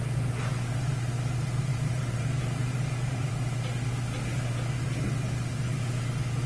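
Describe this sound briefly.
A steady low hum over faint room noise, unchanging throughout.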